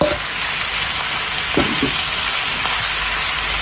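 Cabbage, bacon and smoked sausage sizzling in a skillet: a steady frying hiss. A couple of sharp clicks from metal tongs turning the food come just after the start and about two seconds in.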